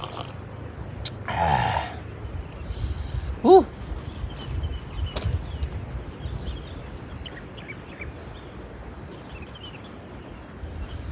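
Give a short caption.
Insects buzzing steadily at a high pitch over quiet lakeside ambience.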